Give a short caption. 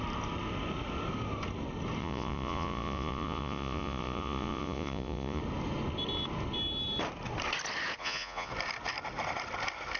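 Motorcycle riding with engine whine and road noise.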